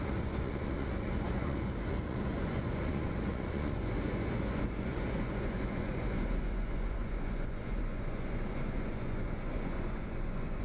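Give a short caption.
Single-engine light aircraft's piston engine and propeller heard from inside the cockpit during a touch-and-go: running at reduced power through the approach and landing.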